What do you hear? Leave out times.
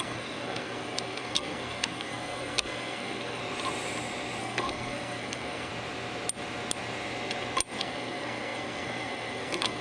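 Pneumatic press letting out two long blasts of compressed-air hiss as it cycles to press axles into the cradle.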